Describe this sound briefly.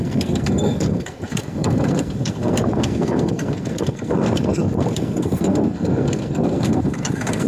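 Cottonseed oil mill machinery running, with frequent short clicks and clanks over an uneven rumble, mixed with people talking.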